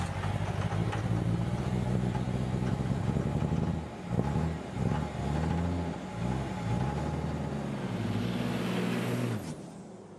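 Dodge diesel pickup's engine running just after starting, its pitch dipping and rising several times around the middle as it is revved, then the sound stops abruptly about nine and a half seconds in.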